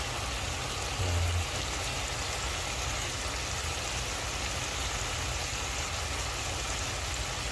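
Shrimp frying in bubbling oil in a frying pan: a steady sizzling hiss, with a short low thump about a second in.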